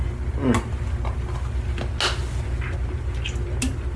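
Handling noise from a can of dipping-tobacco pouches, with one sharp click about two seconds in, over a low steady hum.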